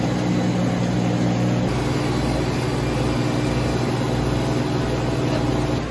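Self-service automatic coffee machine running its pump and motor while dispensing coffee over ice, a steady mechanical hum. The hum changes pitch about one and a half seconds in and drops a little near the end.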